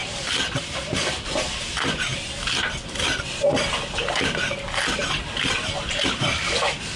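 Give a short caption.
Water sloshing and splashing.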